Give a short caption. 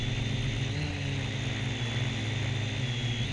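Syma X1 quadcopter's small electric motors and propellers whining, heard close up from the camera strapped to the drone, the pitch dipping and rising again and again as the throttle changes.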